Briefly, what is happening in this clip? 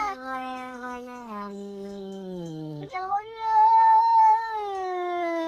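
Cat yowling in long drawn-out calls. The first wavers and climbs in pitch.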